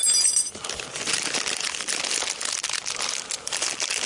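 Clear plastic tool pouch crinkling and rustling as hands rummage in it for tools. A brief high metallic ring at the start as the metal spanners clink together.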